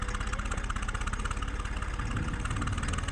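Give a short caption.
Lindner 1600A tractor's diesel engine running while driving, heard close to its vertical exhaust stack.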